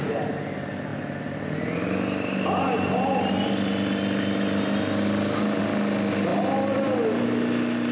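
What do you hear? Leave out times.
A 2000 Ford Super Duty pickup's turbo-diesel V8 pulling a sled at full throttle.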